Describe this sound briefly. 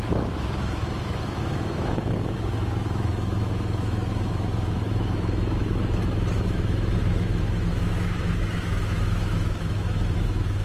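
Tuk-tuk (motorcycle taxi) engine running steadily during a ride, a loud low drone.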